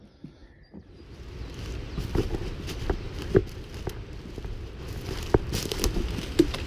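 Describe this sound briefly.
Footsteps on a dry forest floor of pine needles and twigs, with irregular twig crackles and rustling close to the microphone.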